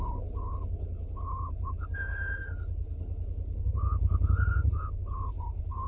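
A person whistling a tune in short, separate notes over the steady low drone of a Honda NC750X motorcycle's parallel-twin engine, which gets louder for about a second around three and a half seconds in.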